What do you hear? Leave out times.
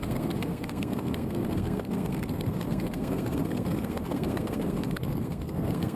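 Wind buffeting the action camera's microphone: a loud, steady, rumbling rush with a fast flutter running through it.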